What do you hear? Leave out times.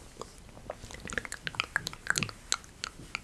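Close-miked hair being played with and combed: crackly scratching and rustling in clusters.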